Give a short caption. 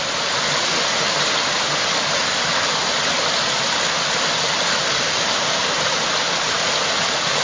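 Steady rushing of a mountain stream.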